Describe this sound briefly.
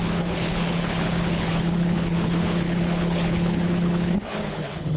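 DJI Phantom FC40 quadcopter's four electric motors and propellers droning in flight, a steady hum heard from the camera on board.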